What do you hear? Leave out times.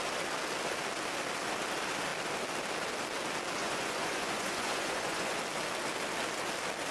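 Steady rain falling: a dense, even hiss of drops with no breaks.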